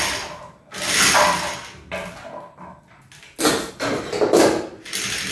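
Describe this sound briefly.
Hand chain hoist being worked.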